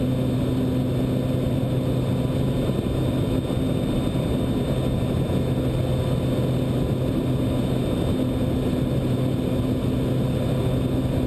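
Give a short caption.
Onboard sound of a Radian RC glider's electric motor and propeller running with a steady hum, under heavy wind rush on the onboard camera's microphone.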